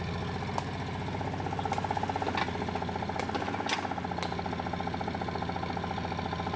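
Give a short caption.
Caterpillar hydraulic excavator's diesel engine running under load as it digs.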